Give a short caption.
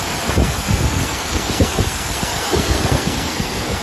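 Gusty wind buffeting the phone's microphone in uneven low rumbles.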